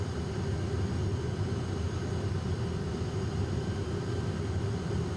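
Airbus A320 cockpit noise on short final approach: a steady low rumble of engines and airflow with a constant hum above it.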